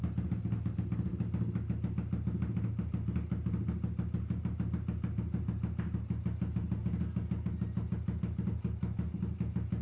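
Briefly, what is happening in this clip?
Suzuki GD110's single-cylinder four-stroke engine idling steadily on a freshly fitted Mikuni PWK 28mm flatslide carburetor, while the carburetor's air screw is being adjusted.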